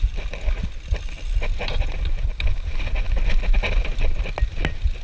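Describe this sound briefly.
Mountain bike riding down a dirt trail, heard from a camera on the rider: a heavy low rumble of wind buffeting the microphone, with tyre and frame noise and sharp knocks and rattles as the bike goes over bumps.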